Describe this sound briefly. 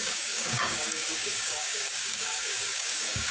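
Eggs frying in bacon grease in a cast iron skillet: a steady sizzle.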